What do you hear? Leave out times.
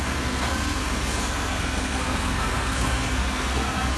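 Concrete pump running steadily as it pushes concrete through the steel delivery pipeline: a continuous low, pulsing rumble with a few faint knocks.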